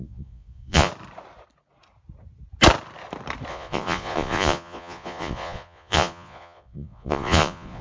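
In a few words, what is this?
gunshot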